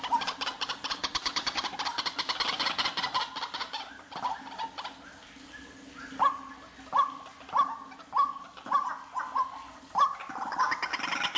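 White-breasted waterhens (ruak-ruak) calling: a rapid rattling chatter, then a string of short falling notes about one a second, building near the end into a loud run of many overlapping falling calls.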